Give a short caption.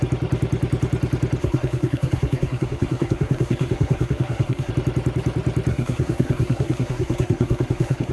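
Yamaha Sniper 135's single-cylinder engine idling steadily, heard close to the exhaust.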